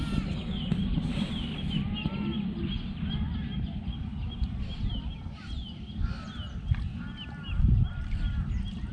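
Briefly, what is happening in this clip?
Birds chirping and calling: a steady run of short, high chirps, with lower arched calls now and then, over a low rumble.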